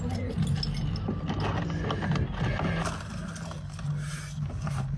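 Small objects clicking, knocking and rattling as belongings are grabbed out of a car door pocket, with one sharp knock about three seconds in.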